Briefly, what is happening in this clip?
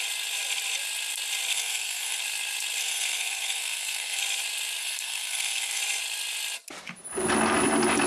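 Optimum benchtop metal lathe running and cutting steel, a steady machine whine with cutting noise.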